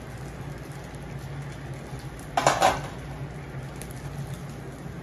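A metal spatula scrapes once across the steel griddle as it cuts through the okonomiyaki, about two and a half seconds in, over a faint frying sizzle and a steady low hum.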